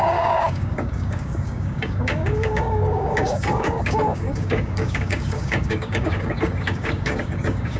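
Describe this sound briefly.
Backyard hens clucking and calling on and off.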